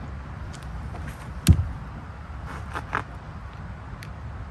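One sharp click about a third of the way in, then a few softer clicks about a second later: small hardware being pressed and handled against a plastic kayak hull as rubber well nuts are fitted into drilled holes for a cheek block.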